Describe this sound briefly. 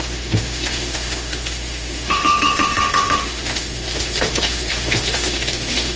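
Pork sizzling and frying in a pan as it browns in its own rendered fat, the broth having cooked off.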